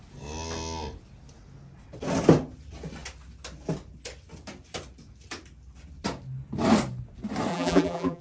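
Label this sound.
cow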